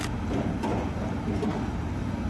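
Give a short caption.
Plastic film wrapper of an onigiri rice ball crinkling and tearing in several short spells as it is opened, over a steady low room hum.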